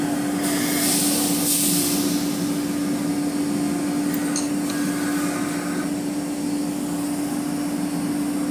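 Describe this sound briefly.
Automatic car wash machinery running behind glass: a steady motor hum.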